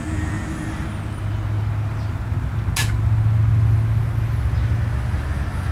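3D printer's cooling fans running with a steady low hum, with one sharp click a little over two and a half seconds in.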